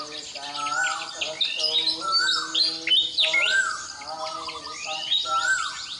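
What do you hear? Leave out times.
A busy chorus of birdsong: many quick chirps and whistles.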